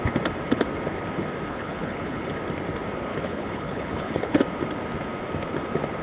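Typing on a computer keyboard: faint, irregular key clicks over a low steady hiss.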